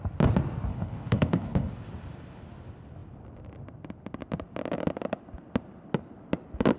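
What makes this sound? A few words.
fireworks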